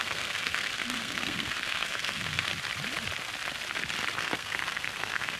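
Hail falling heavily on a tent and the ground around it: a steady, dense rattle of countless small impacts.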